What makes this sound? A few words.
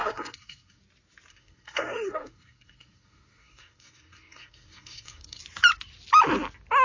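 dog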